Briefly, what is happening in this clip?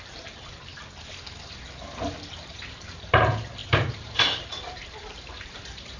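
Kitchen work: a steady wash of running water, like a tap into a sink, with scattered sharp knocks and clinks of utensils.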